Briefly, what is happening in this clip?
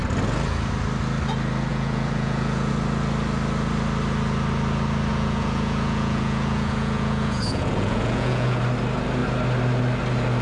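Husqvarna YTA24V48 riding lawn tractor's V-twin engine running steadily under mowing load.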